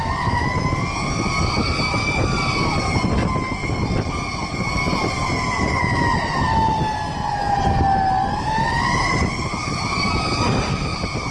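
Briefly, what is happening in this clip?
Fire engine siren wailing, heard from inside the cab of a 2010 Pierce Arrow XT pumper on an emergency run. Its pitch rises and falls slowly and unevenly, over the rumble of the truck's engine and road noise.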